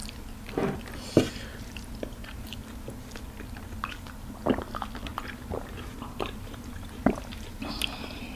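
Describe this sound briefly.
Close-miked eating: chewing and crunching of raw vegetables, with scattered sharp clicks and smacks.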